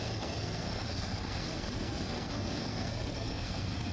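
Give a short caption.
The two CFM56-3 turbofan engines of a Boeing 737-300 freighter running as it rolls past.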